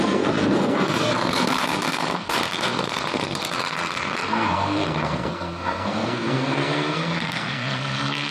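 Rally car passing at speed with its engine at high revs, with sharp crackles and one loud crack about two seconds in. It then drives away, its engine note climbing in steps as it changes up through the gears.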